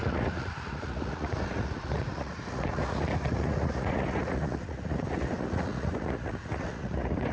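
Jet airliner departing at takeoff power, its engines making a steady rumble, mixed with wind buffeting the microphone.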